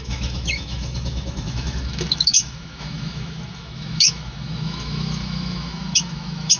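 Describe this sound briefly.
Fischer's lovebirds giving short, shrill chirps.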